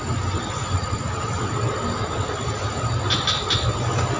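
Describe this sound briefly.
Steady, high-pitched chorus of insects with an even pulsing rhythm.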